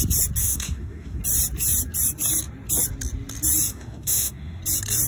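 Aerosol spray-paint can hissing in many short squirts, several half a second in quick clusters with brief gaps between them.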